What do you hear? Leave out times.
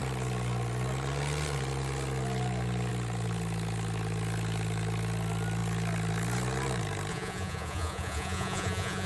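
Diesel tractor engine running hard under load while the tractor is held up on its rear wheels, black smoke pouring out.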